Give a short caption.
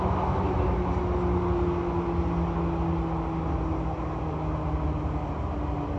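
Seibu 2000 series electric train running, heard from inside the car above its line breaker: rumbling wheel and rail noise with steady motor and gear tones.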